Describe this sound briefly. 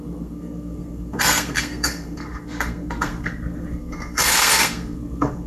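Small metal screws clinking on a glass tabletop as they are handled.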